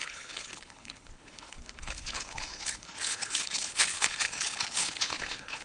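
Plastic zip-top bags crinkling and rustling in the hands as chopped toppings are shaken out of them, in irregular crackles that are busiest about one and a half to two and a half seconds in.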